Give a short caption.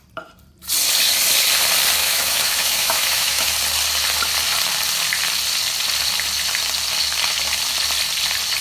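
A few short clicks.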